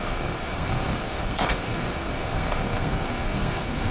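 A few separate keystrokes on a computer keyboard as a short entry is typed, the loudest about one and a half seconds in, over a steady background hiss.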